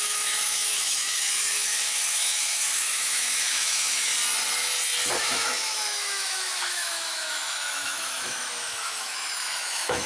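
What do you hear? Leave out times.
Corded handheld circular saw cutting through a plywood sheet.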